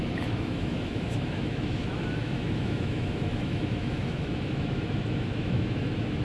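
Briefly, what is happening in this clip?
Automatic tunnel car wash running, heard from inside the car's cabin: a steady, even rush of water spray and scrubbing equipment on the car.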